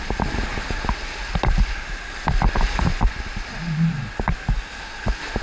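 Whitewater rapids rushing around a paddled raft, a steady wash of water broken by frequent sharp splashes and knocks.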